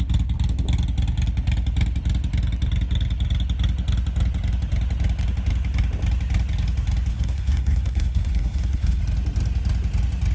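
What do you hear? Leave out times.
2013 Harley-Davidson Iron 883's air-cooled V-twin with a D&D aftermarket exhaust, idling steadily in neutral.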